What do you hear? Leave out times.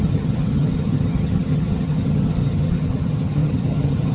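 Steady running rumble of an Alstom Movia R151 metro train, heard from inside the carriage as it runs into a station and comes to a stop.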